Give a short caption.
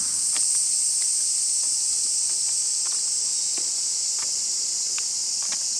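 Steady, high-pitched chorus of insects such as crickets or cicadas.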